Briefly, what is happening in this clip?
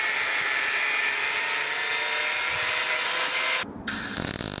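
Electric drill boring holes in a steel bracket, in several separate runs with short breaks.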